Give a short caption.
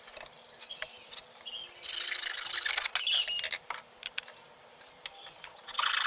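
Hammer blows nailing split-bamboo slats onto a bamboo frame: sharp knocks in short groups.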